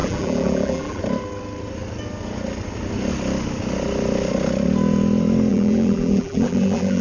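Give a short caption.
Enduro dirt bike engine running as the bike is ridden along a trail, its pitch rising and falling with the throttle.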